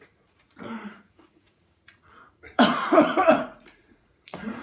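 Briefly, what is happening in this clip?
A man coughing and clearing his throat in several sudden, uneven fits while eating a raw onion.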